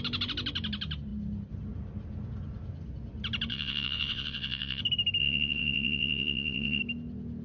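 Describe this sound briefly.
Ashy drongo singing.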